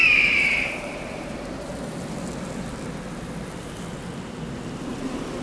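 A hawk's screech: one long, high cry that falls slightly in pitch near the start. Then steady wind hisses on.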